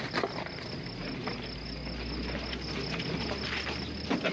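Insects chirring steadily with a fast, even pulse, broken by a soft knock under half a second in and two sharper knocks near the end.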